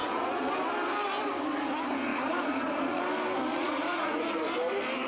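A pack of 600cc micro sprint cars racing on a dirt oval. Their high-revving motorcycle engines run together as many overlapping pitches, rising and falling through the turn.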